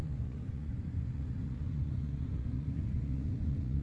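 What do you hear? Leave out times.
Motorcycles riding past one after another and pulling away, their engine notes rising and falling in pitch as they accelerate and change gear, over a steady rumble of other passing road traffic.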